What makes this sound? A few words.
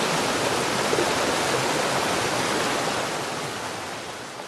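waterfall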